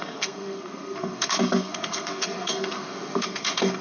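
Small clicks and taps of pistol parts being handled and pried apart while the gun is disassembled. The clicks are scattered and come in two louder bunches, about one and a half and three and a half seconds in.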